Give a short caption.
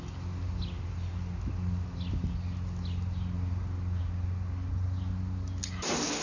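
Willow stems and leaves rustling as they are stripped and snipped by hand, over a steady low machine hum.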